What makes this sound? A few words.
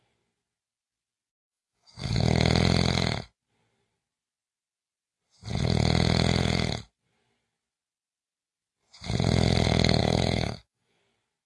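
snoring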